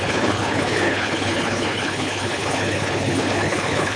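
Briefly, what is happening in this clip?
Electrolux SilentPerformer Cyclonic bagless canister vacuum (650-watt motor) running steadily while its Numatic Airo Brush turbo head is pushed back and forth over a thick rug. A high whine over the rushing air wavers and dips briefly now and then.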